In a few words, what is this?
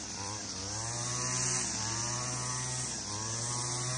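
string trimmer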